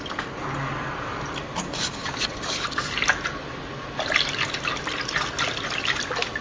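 Sea water splashing and dripping in a tank as a segmented fishing lure is dragged through it: many short, sharp splashes in two bursts that stop shortly before the end.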